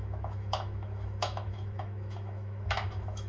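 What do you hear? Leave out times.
Light clicks and taps, about half a dozen spread out.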